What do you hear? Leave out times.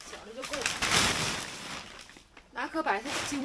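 Plastic sheeting and bags rustling and crinkling in bursts while frozen cabbages are uncovered.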